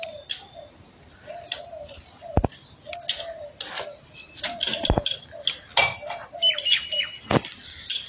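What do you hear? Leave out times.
Steel spanner clinking sharply against the metal parts of a diesel engine being assembled, about eight irregular clinks. Birds and chickens call faintly between them.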